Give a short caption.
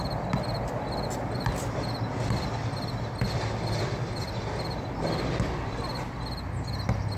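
Basketball bouncing on a concrete court.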